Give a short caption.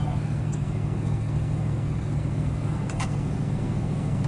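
1955 Oldsmobile 98's 324 cubic inch Rocket V8 idling steadily, heard from inside the cabin, with a few light clicks over it.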